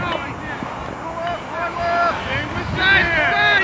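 Several people on and around a lacrosse field shouting indistinctly, their calls overlapping. The calls are loudest about three seconds in.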